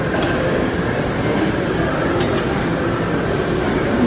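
Steady gym room noise with a couple of faint metallic clinks of weights.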